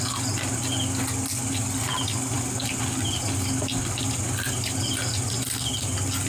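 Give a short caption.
Chewing and crunching of deep-fried crab, with scattered short cracks of shell being broken by hand, over a steady high chirring of crickets and a low steady hum.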